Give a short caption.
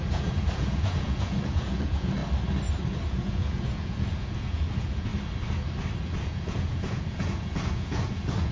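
Freight train's hopper cars rolling past close by: a steady low rumble with wheels clacking over rail joints.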